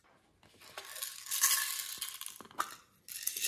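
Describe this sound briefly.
Glitter, sequins and confetti being shaken and poured onto slime in a glass baking dish.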